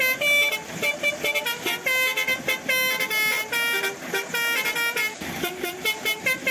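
Multi-tone 'telolet' bus air horn playing a quick tune of short honking notes at shifting pitches.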